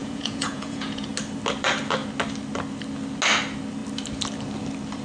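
Small scattered clicks and taps of a plastic knife and a plate as a sticky slice of steamed rice cake is handled, with one sharper knock about three seconds in, over a faint steady hum.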